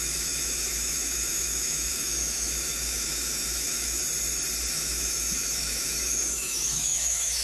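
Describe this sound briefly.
Brazing torch flame hissing steadily as copper refrigerant tubing is brazed.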